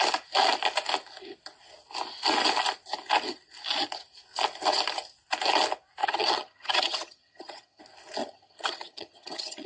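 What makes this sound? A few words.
footsteps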